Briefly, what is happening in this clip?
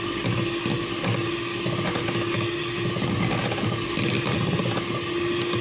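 Electric hand mixer running steadily, its twin beaters whipping egg yolks and sugar in a glass bowl. The motor's hum creeps slightly higher in pitch over time, with frequent irregular clicks as the beaters knock against the bowl.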